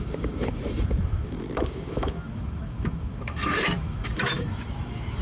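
A pencil scraping a line along the edge of a steel framing square on a wooden rafter board: a few short scratching and rubbing strokes.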